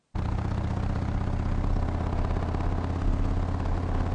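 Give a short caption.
Harley-Davidson Street Bob's V-twin engine idling steadily.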